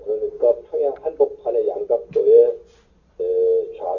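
Only speech: a man speaking Korean into a microphone, delivering a sermon.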